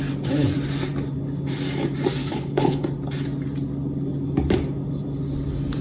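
Cornstarch being shaken from a plastic jar into a plastic mixing bowl: soft rustling and scratching, with a few light knocks of the jar. A steady low hum runs underneath.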